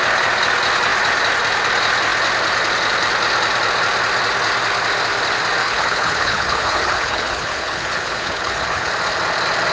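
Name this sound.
truck engine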